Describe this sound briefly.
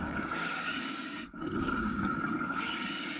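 A diver's breathing heard in the water.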